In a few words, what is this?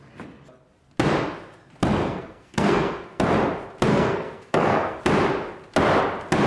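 hammer blows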